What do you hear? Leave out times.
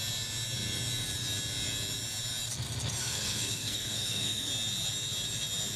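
Handheld angle grinder running, its abrasive disc cutting through strands of steel wire rope to trim the ends of a wire-rope splice.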